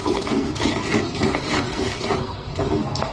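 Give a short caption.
Cow being milked by hand: milk squirting from the teats in quick, rhythmic jets into the vessel below.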